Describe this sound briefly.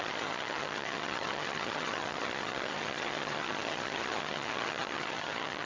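Steady rushing of distant water, a river or waterfall, an even hiss-like roar that barely changes.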